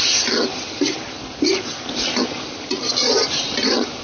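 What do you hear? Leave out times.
A metal spatula scrapes and clinks against a wide metal karahi while chopped vegetables sizzle in oil.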